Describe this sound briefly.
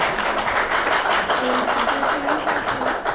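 Audience applauding.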